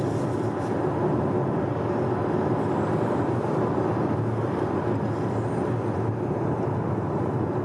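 Steady road and engine noise of a moving car, heard from inside its cabin: tyre rumble and engine hum, even throughout.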